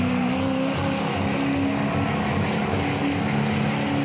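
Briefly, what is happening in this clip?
Lifted Chevrolet Silverado's diesel engine running hard at high revs while pulling a weighted sled.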